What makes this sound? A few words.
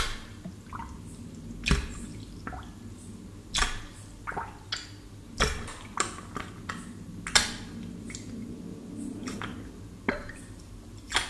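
water bubbles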